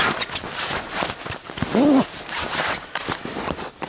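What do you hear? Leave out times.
Compression straps on a sleeping-bag stuff sack pulled tight through their buckles.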